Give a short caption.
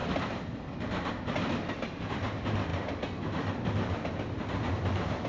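Norfolk Southern double-stack intermodal train's container well cars rolling past close by: steady noise of steel wheels on rail, with repeated clickety-clack clicks as the wheels cross rail joints.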